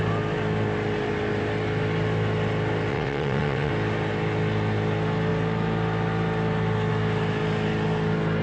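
Small outrigger tourist boat's motor running at a steady, even pitch, heard from on board as the boat cruises along.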